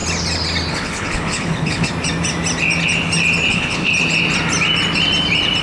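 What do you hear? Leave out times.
Woodland birdsong.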